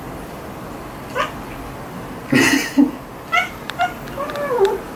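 Domestic cat meowing in protest at being held on its back for claw trimming: a few short cries, a loud sharp one about halfway, and a falling meow near the end. A few sharp clicks sound in between.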